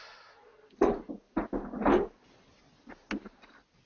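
Handling knocks and clunks as a webcam laptop is moved around a kitchen: a short fading rustle, then about five sharp bumps over the next few seconds.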